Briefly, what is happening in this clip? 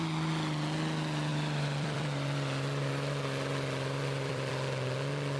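Pulling tractor's turbocharged diesel engine held at steady high revs under full load during a pull, its pitch dipping slightly now and then.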